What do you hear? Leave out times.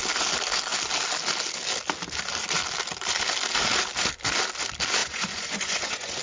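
Clear plastic bag crinkling steadily as hands rummage in it and tip out the plastic radiator-valve adapters.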